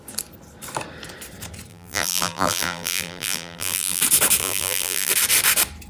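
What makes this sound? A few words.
nail file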